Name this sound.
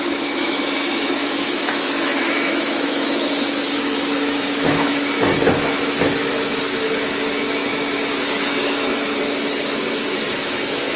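robot vacuum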